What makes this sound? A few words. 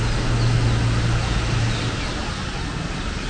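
vehicle engine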